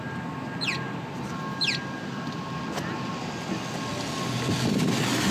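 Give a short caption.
A vehicle passing on a wet street.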